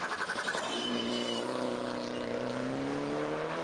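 Mitsubishi Lancer Evolution VII's turbocharged four-cylinder engine driven hard. It pulses rapidly for the first second, then its pitch sags and climbs again as the driver gets back on the throttle.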